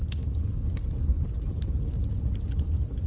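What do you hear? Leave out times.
Wood logs burning in a fireplace: a steady low rumble of the flames with irregular sharp crackles and pops.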